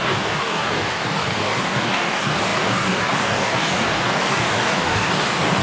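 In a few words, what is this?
flash flood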